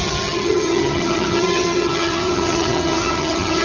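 Car-wash cleaning machinery running with a steady drone, several held tones over a hiss. A deeper rumble comes in about half a second in and fades after about two seconds.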